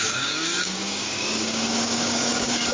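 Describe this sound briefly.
Centrifugal electric juicer switched on, its motor running at speed with a steady whine. The motor slows briefly and recovers a few times under load as apple is pressed down onto the spinning cutter disc, with a few sharp knocks.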